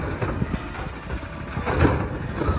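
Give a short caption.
Autocar McNeilus ZR automated side-loader garbage truck working its lift arm: the engine revs up and down as the hydraulic arm raises, dumps and lowers a cart. Several sharp knocks come from the cart and arm.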